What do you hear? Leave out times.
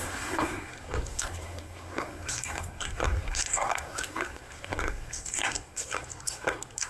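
A person biting and chewing something crunchy close to the microphone.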